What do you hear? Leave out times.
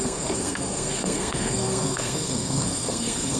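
Insects in rainforest vegetation keeping up a steady high-pitched drone.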